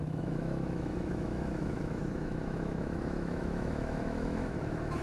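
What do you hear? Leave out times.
Crossfire 450 dirt bike's engine running steadily under way, a dense low drone without revving, heard from the rider's seat.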